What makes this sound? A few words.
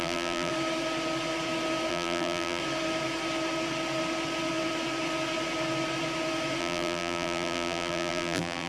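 lathe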